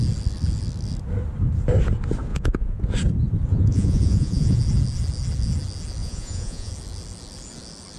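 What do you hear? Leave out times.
Insects chirring steadily in a high-pitched continuous trill, broken by a few pauses.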